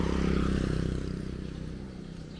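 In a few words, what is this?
vehicle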